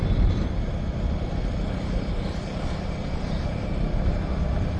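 Motorcycle riding steadily along a road: a steady rush of engine, tyre and wind noise.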